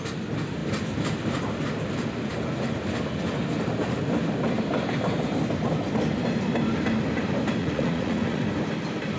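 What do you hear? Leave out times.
Freight cars of a mixed freight train rolling past.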